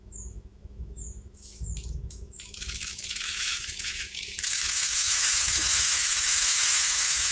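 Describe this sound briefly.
Uncooked rice grains poured from a plastic cup into a plastic bottle.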